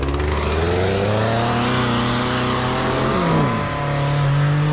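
Bulldozer's diesel engine running under throttle close by, its note rising a little and then dropping about three seconds in before holding steady at the new speed.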